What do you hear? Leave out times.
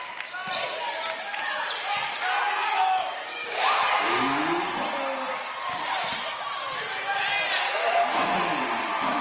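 Live basketball game sound in a large gym: a basketball bouncing on the hardwood court amid indistinct voices of players and crowd, all echoing.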